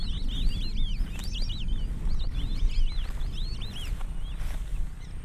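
Many birds calling at once: a dense, overlapping run of high, quick, arched chirps, over a steady low rumble.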